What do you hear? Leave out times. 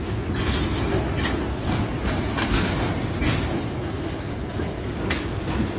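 Railway oil tank wagons rolling past close by: a steady rumble from the steel wheels on the rails, with frequent sharp clicks as the wheels cross the rail joints.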